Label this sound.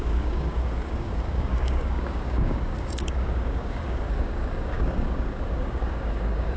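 traffic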